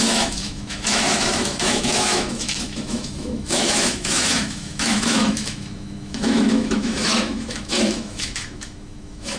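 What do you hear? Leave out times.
Masking tape being peeled off the binding of a freshly lacquered archtop guitar body, in a series of short, irregular pulls with brief pauses between.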